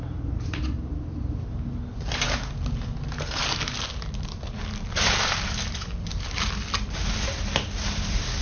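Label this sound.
plastic wrapper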